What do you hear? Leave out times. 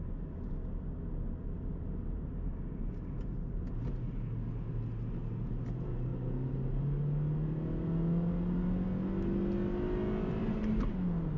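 2013 Hyundai i30's 1.4-litre four-cylinder petrol engine running with steady road noise while driving.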